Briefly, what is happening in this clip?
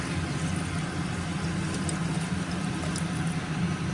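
Water poured from a steel glass into a pressure cooker of hot fried masala and potato pieces, over a steady low hum.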